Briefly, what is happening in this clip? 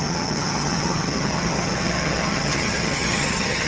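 Steady outdoor rushing noise of highway traffic, a car going by, mixed with wind buffeting the microphone; it stays even throughout with no sharp sounds.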